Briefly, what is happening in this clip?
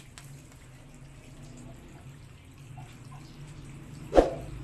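A thin stream of water running out of a small pipe at the base of a plastic drum and splashing onto concrete, a steady faint trickle. A few knocks sound over it.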